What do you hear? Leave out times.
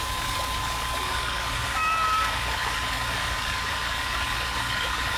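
Miniature electric water pump running steadily with a constant whine and hum, its thin water jet splashing into the pond.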